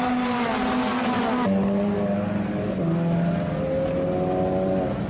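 Several TCR touring cars' turbocharged two-litre four-cylinder engines running hard on track, their notes holding and gliding slightly in pitch. The sound changes abruptly about one and a half seconds in, to a new set of engine notes.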